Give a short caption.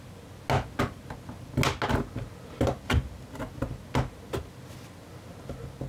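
Plastic clips of an HP 15-gw0502sa laptop's base panel snapping loose as a plastic pry tool is worked along the seam between base and palm rest: a string of sharp, irregular clicks, some in quick pairs and runs.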